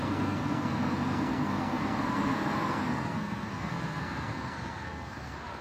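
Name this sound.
truck engine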